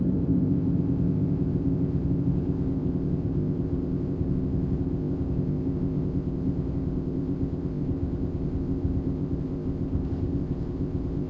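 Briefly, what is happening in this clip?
Steady, loud rumble of a Boeing 737-700's CFM56-7B jet engines and rushing airflow heard from inside the cabin as the airliner climbs out after takeoff.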